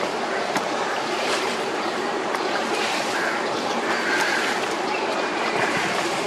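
Steady rushing background noise with a few faint clicks.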